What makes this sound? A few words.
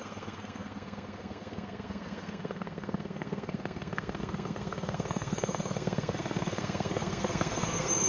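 helicopter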